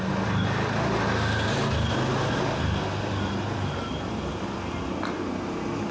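A motor vehicle passing close by: a low engine rumble that swells about half a second in and fades after the middle.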